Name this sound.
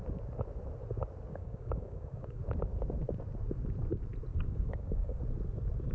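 water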